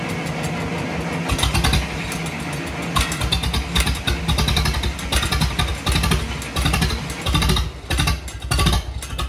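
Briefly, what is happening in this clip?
Tractor engine running, heard at its vertical exhaust stack with a hinged rain cap.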